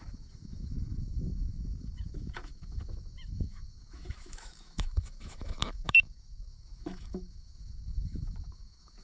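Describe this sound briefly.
Riverside ambience: scattered bird calls over a steady high-pitched insect drone, with low wind rumble on the microphone that grows louder as it goes.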